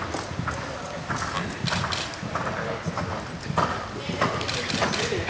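Horse's hoofbeats on the sand footing of a riding arena as a ridden horse canters around the jumps, with a louder burst of hoofbeats near the end as a second horse passes close.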